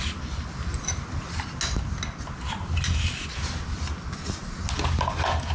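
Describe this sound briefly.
Handling noise from a new gas water-heater control valve: irregular small clicks, scrapes and rustles of plastic protective caps and a washer being pulled off its threaded probe.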